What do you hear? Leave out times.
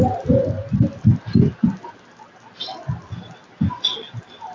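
Footsteps and knocks in a small room.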